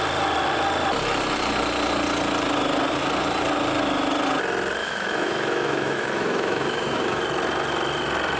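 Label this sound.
reciprocating saw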